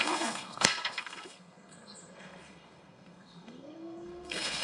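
A cat hissing in noisy bursts, with a wooden broom falling onto concrete in one sharp clack about a second in. A short low cry comes near the end, followed by another burst of hissing.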